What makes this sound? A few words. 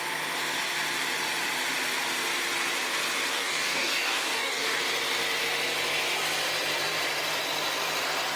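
truck engine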